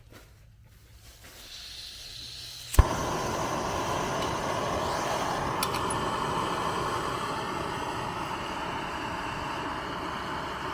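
Backpacking gas stove on a screw-on canister: gas hisses as the valve is opened, a sharp click sounds about three seconds in as the burner lights, and the flame then burns loud and steady.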